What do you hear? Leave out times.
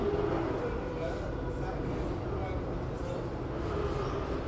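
Cabin running noise of an SMRT C751B metro train pulling out of a station into the tunnel.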